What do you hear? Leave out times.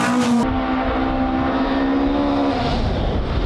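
Ford Escort Mk2 rally cars sliding through gravel corners one after another, their engines revving hard, rising and falling in pitch with the throttle and gearchanges, in a string of short separate passes. The last pass is quieter, a car still some way off.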